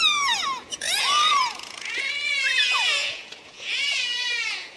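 Dolphin calls: about four high whistles and squeals, each under a second long, that rise and fall in pitch.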